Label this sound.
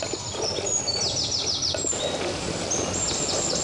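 bird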